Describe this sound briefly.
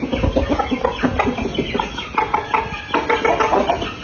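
Large gamefowl roosters clucking in rapid short calls.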